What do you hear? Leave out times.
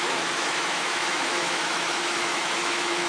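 A 315-ton hydraulic press's pump unit running steadily with a constant-pitch whine over a loud mechanical hiss.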